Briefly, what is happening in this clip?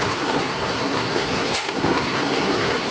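Steady rushing, water-like noise from a finishing machine as metal D shackles are worked in its perforated tray, over a faint steady hum.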